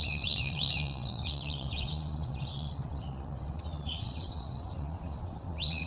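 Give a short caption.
Several songbirds singing and chirping in a morning chorus.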